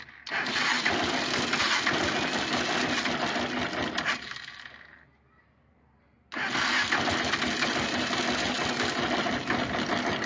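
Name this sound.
engine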